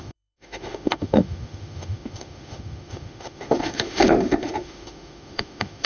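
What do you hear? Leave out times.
Gritty scraping and crunching of crumbly rock.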